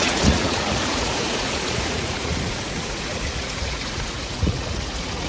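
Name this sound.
waves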